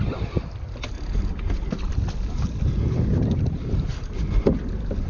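Wind rumbling and buffeting on the microphone, with a few sharp clicks and knocks as a spinning rod and reel are cranked against a hooked tripletail.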